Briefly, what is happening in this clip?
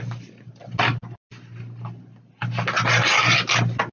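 Sheets of paper rustling and crinkling in several bursts as they are handled and leafed through on a desk, with short taps and clicks in between.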